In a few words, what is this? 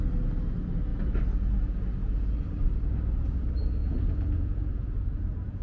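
vehicle engine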